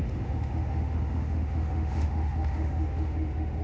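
Pickup truck engine idling: a steady low rumble with a faint even hum above it.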